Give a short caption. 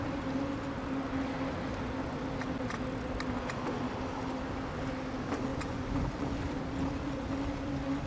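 Steady rumble of riding a bicycle along city streets, road and traffic noise.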